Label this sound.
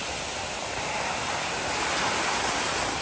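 ocean surf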